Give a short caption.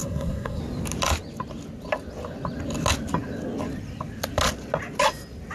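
A kitchen knife knocking on a wooden cutting board as garlic cloves are crushed and cut.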